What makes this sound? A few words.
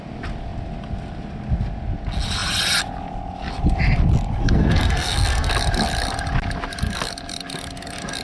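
fishing reel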